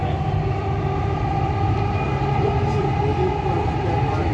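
Dubai Metro train running at speed, heard from inside the carriage: a steady low rumble of wheels on the track with a steady whine above it.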